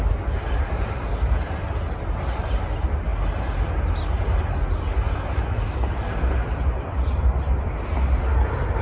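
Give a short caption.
Outdoor ambience: a steady low rumble and hiss.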